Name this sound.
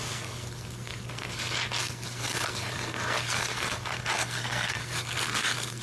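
sponge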